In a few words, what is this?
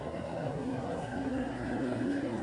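motor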